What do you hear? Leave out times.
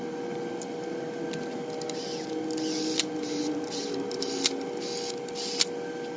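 Ratcheting wrench clicking in short runs as the oil pump bolts on an LS engine block are snugged down, with a few sharp metal knocks, over a steady faint hum.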